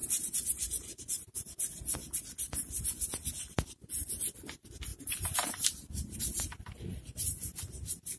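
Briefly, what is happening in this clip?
Hand rubbing on a motorcycle engine part, scrubbing or sanding it to a shine in quick repeated strokes.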